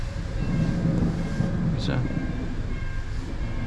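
Low, steady rumble of a commuter train passing ahead, heard from inside the cabin of a car waiting in traffic.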